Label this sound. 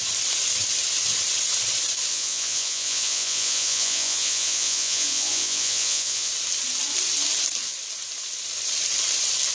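frying vegetables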